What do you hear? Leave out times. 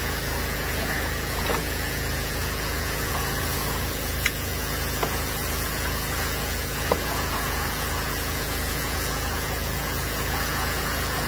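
Pressure washer engine running steadily, driving the hydrojet attachment used to flush out gutters.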